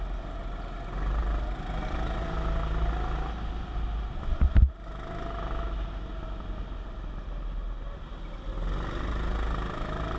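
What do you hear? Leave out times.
Go-kart heard from on board while lapping, its motor's pitch rising and falling with speed through the corners over a steady low rumble. Several sharp knocks are heard along the way.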